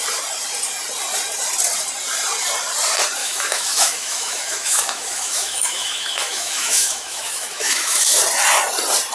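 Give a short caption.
Rustling of a silk saree being unfolded and spread out by hand, with small scattered clicks and taps.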